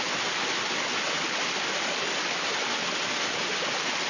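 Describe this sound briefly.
Waterfall: water falling and rushing over rocks in a steady, unbroken rush.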